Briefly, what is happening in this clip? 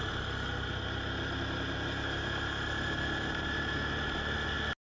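Riding sound from a sport motorcycle heard through a bike-mounted camera.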